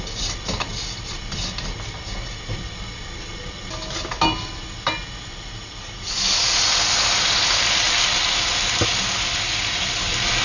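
Wooden spatula scraping and stirring lumps of jaggery in a hot nonstick wok, with two light knocks. About six seconds in, water poured into the hot pan sets off a sudden, loud, steady sizzle as the jaggery begins to melt into syrup.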